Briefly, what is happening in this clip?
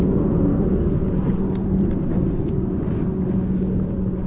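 Single-cylinder engine of a TVS Apache RR 310 motorcycle idling steadily at a standstill.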